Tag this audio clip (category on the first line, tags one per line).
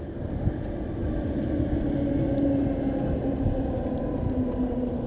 Soundscapes > Urban
recording
tram
Tampere